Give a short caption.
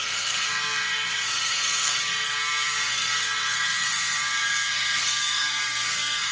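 Handheld electric trimmer buzzing steadily as it shaves off a mustache, its tone wavering in a regular rhythm as it is worked over the hair.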